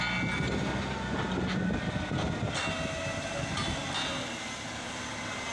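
SDLG wheel loader's diesel engine running as the machine drives over rough dirt, with repeated metal clanks and rattles, most in the first half.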